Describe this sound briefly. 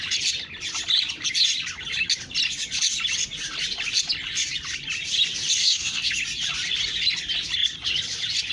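A group of budgerigars chattering and warbling without pause: dense, high chirps and trills all overlapping.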